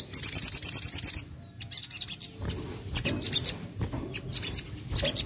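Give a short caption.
Sogon songbird singing: sharp, high chirps and quick falling notes, broken by several bursts of fast, buzzy trilling. Wings flutter against the cage now and then.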